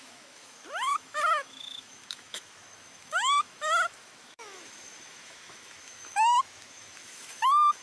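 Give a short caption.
Baby macaque giving short rising squeaky calls, about six of them, some in quick pairs.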